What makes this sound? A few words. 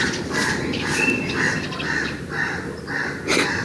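crow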